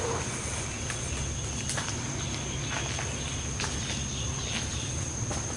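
A steady, high-pitched insect trill over faint outdoor ambience, with a few soft clicks and rustles.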